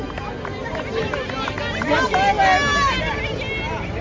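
Overlapping shouting and calling from sideline spectators and young players, unclear as words, with one loud short yell right at the start and a burst of several raised voices about two seconds in.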